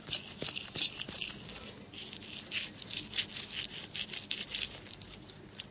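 Camshaft ball bearing from a JS171FFM 250 cc ATV engine spun by hand, giving a faint, gritty rasping with small irregular clicks: the sound of a rough, worn bearing.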